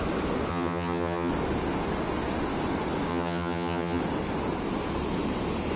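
Insects chirping in a high, evenly repeating pulse over a steady rushing hiss of a rain-swollen mountain stream.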